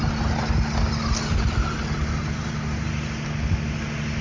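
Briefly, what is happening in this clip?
Radio-controlled crawler truck driving over loose rocks and gravel.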